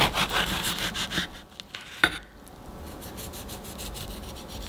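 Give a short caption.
Ceramic knife sawing through thick grapefruit rind and pith on a wooden cutting board, in quick back-and-forth strokes.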